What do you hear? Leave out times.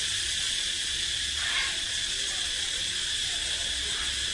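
Chorus of small cicadas calling together in the tree canopy: a steady, high-pitched buzzing drone with a fast pulsing texture.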